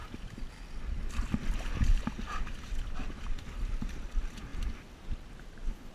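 Wind and movement noise on a camera strapped to a German shepherd's head as the dog moves through grass: an uneven low rumble broken by irregular knocks.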